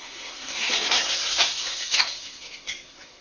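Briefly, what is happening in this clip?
Scaling bar knocking and prying at a rock face, with scattered sharp knocks as loose rock is broken off.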